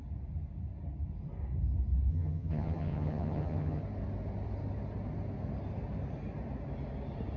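Low rumble of a moving train heard from inside the carriage. About two and a half seconds in it cuts abruptly to the steady, hissing background noise of a large railway station hall, with a brief dropout near the end.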